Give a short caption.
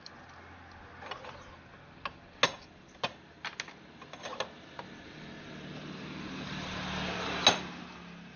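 Light metal clicks and clinks as a starter motor housing with its carbon brushes is handled and turned.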